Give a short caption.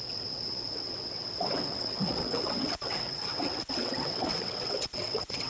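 Water sloshing and trickling with scattered small knocks, over a steady high-pitched whine.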